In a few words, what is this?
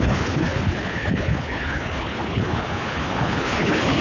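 ocean waves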